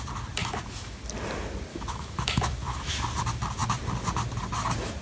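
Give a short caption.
Marker pen writing on paper: faint scratching strokes in short runs over a low steady hum.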